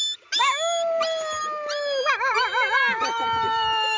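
A boy imitating a dog's howl with his voice: one long howl that starts about half a second in, slides slowly down in pitch with a wavering stretch in the middle, and is still going at the end.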